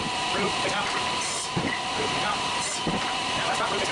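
SawStop table saw running steadily as a push block feeds a wooden side piece over the blade, cutting a shallow groove, with an even hiss and a steady tone throughout. The footage is sped up four times.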